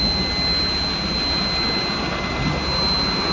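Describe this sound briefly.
Small goods truck's engine running at low revs, heard from inside the cab.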